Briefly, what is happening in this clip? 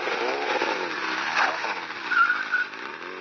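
Sport-bike engine revving up and down over and over during stunt riding.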